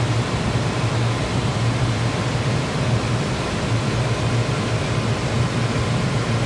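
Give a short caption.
Liebert DS precision air-conditioning unit running, its compressor and blower fans giving a steady low hum under an even rushing noise. Compressor number two is running under load again after its tripped overload was bypassed.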